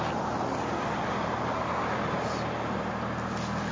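Road traffic noise: a steady rush of tyres and engines from vehicles on the road beside the bridge.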